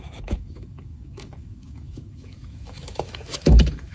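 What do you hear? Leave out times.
Quails' feet pattering and pecking with light ticks on a wooden board and straw bedding as the birds leave their wooden house.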